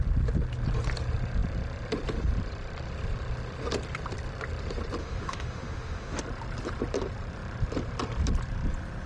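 Wind rumbling on the microphone, with scattered small clicks and taps.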